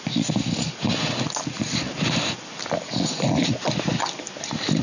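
English bulldog sniffing and chewing at cracker crumbs on the carpet: a run of short, noisy breaths through its nose, broken by scattered clicks of its mouth.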